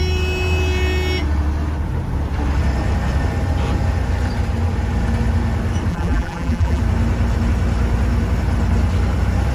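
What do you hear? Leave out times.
KSRTC bus's diesel engine running with a steady low drone, its pitch climbing slowly a couple of times as it pulls.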